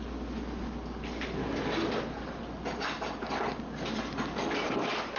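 Kitchen handling noises: a string of light knocks and scrapes, as of jars and cookware being handled. Under them runs a steady low hum that stops abruptly about four and a half seconds in.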